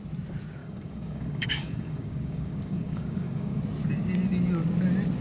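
Car cabin sound while driving on a wet road in rain: a steady low engine and tyre drone, with rain on the car's body and glass.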